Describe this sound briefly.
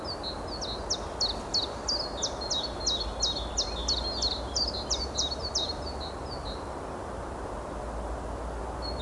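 A small songbird singing high, rapid trilled phrases of sharp repeated notes, in four bouts with short pauses between them, over a steady low outdoor rush.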